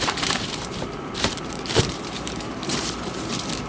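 Crinkling and rustling of a foil bubble-wrap insulation sleeve being handled around a plastic bucket, with two sharp knocks about a second and a half and two seconds in.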